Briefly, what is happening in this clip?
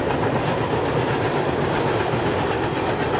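Freight train of tank cars rolling steadily past: continuous steel wheel-on-rail noise from the passing cars.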